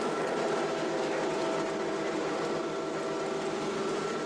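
Lionel O gauge Sleigh Bell Limited passenger train running steadily along three-rail track: a continuous rolling noise of wheels on rail, with faint steady tones over it.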